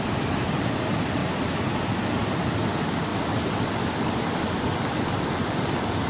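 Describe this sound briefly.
Hill river in full flood after heavy rain, its muddy, turbulent water rushing past in a steady, unbroken noise.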